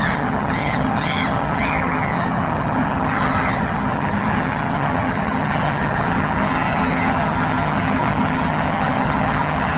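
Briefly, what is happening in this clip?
Bird calls.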